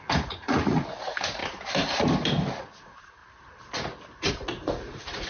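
Scattered light knocks, clicks and rustles from handling a canister vacuum cleaner's hose and wand, with the motor switched off.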